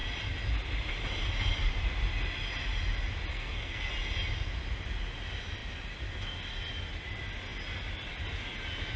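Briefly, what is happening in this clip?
Double-stack container freight cars rolling past close by: a steady low rumble of wheels on rail, with a high-pitched wheel squeal that swells and fades.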